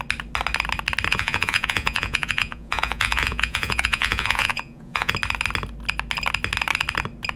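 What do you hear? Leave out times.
Typing on a foam-filled MM Studio Class80 R2 mechanical keyboard with Bolsa Laguna Blue switches and dye-sub PBT keycaps.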